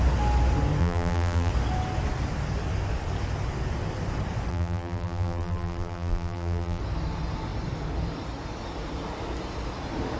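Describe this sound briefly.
Steady low rumble with an even hiss over it: outdoor background noise.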